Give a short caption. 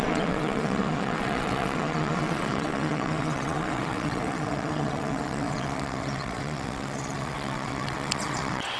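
Bombardier Global Express business jets' twin rear-mounted turbofan engines. First comes steady jet noise as one flies low with its gear down.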